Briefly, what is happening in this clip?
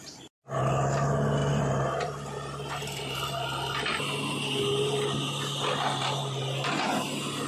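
Diesel engine of a loaded farm tractor pulling away, its pitch wavering. After a cut, a diesel engine runs steadily while a backhoe loader dumps soil into a tractor trolley, with a few clanks and scrapes from the bucket.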